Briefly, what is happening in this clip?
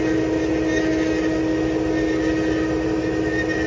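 4-axis CNC wood router's spindle running with a steady whine while a fine carving bit mills a wooden face relief.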